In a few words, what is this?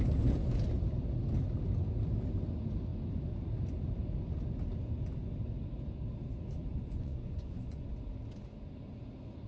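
car interior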